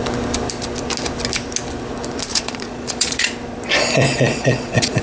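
A lock pick and tension wrench raking the pins of a Master Lock No. 5 padlock: a quick, irregular run of light metallic clicks and scrapes that eases off about three seconds in. A few short vocal sounds follow near the end.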